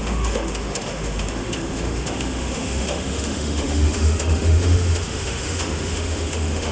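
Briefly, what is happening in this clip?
Typhoon rain, an even hiss with scattered sharp drip ticks.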